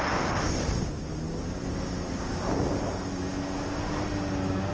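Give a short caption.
2000 Sea-Doo GS personal watercraft's two-stroke twin engine running under way, its pitch rising and falling with the throttle.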